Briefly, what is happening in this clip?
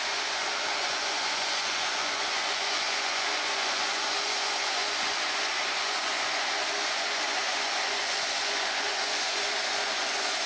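Airbus A340-600's four Rolls-Royce Trent 500 turbofans at taxi idle: a steady jet rush and whine with one held hum underneath.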